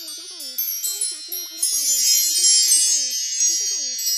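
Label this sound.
wind chime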